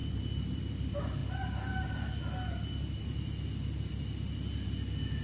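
A rooster crows once, faintly, about a second in, the call lasting about a second and a half, over a steady high insect drone.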